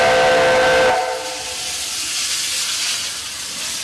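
Steam locomotive whistle sounding a steady chord that cuts off about a second in, followed by the loud hiss of steam as the engine rolls in.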